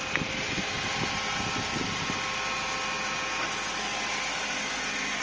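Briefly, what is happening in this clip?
Mazda 3 car engine cold-starting at about −4 °C. A few short clicks come first.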